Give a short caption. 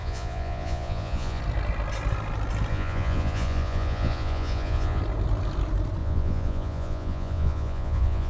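Engines of a line of tractors driving past one after another on a road, a steady low rumble with no break.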